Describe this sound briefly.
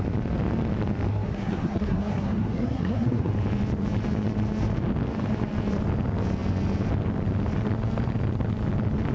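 DJI Phantom 2 quadcopter's electric motors and propellers whirring, heard from its own onboard camera, their pitch wavering up and down as it lifts off the grass and flies low. Wind buffets the microphone.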